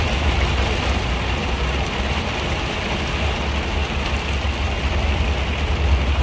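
Heavy rain pelting the windshield and body of a motorhome, heard from inside the cab, with a low rumble underneath that grows louder near the end.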